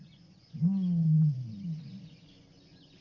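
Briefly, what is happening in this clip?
Ostrich calling.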